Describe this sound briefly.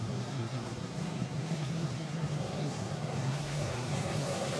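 Several dirt-track modified race cars' engines running hard together as the pack races through a turn. The sound is loud and continuous, with overlapping engines that swell and ease a little as cars pass.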